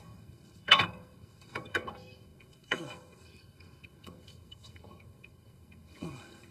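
Metal knocks, clanks and small clicks as a new brake caliper is pushed and wiggled by hand onto the brake pads and rotor. The loudest is a clank about half a second in that rings briefly. The caliper is too tight to slide on because its pistons stand out of their bores.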